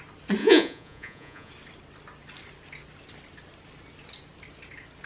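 A person chewing a mouthful of food with faint mouth clicks, after a short vocal sound about half a second in.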